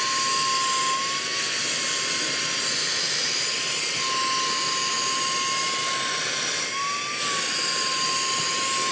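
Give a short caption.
One EV handheld cordless car vacuum running on its higher power setting, sucking along floor-mat crevices: a steady high-pitched whine over rushing air.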